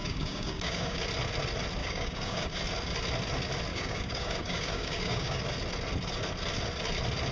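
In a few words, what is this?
boat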